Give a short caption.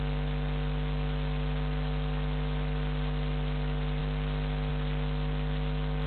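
Steady electrical mains hum with hiss, unchanging throughout.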